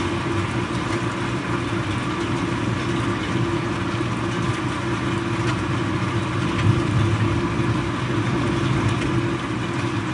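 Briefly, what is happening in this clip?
A steady low mechanical hum over a faint hiss, unchanging throughout.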